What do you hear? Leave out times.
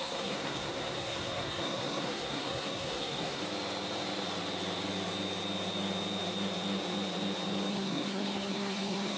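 Festool RO-125 Rotex sander in disc (rotary) mode with a 120-grit disc, sanding a rough purpleheart block, with a dust extractor running on its hose.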